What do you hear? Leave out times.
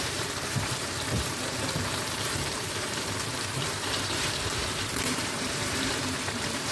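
Tomato and chicken sauce sizzling in a stainless steel pot with a steady hiss, while a wooden spoon stirs in spinach, scraping and knocking against the pot.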